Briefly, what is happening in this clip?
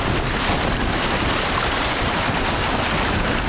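Strong wind buffeting the microphone of an on-board camera on a Snipe sailing dinghy in a gusty breeze, a loud steady rushing noise, with water rushing and splashing along the hull beneath it.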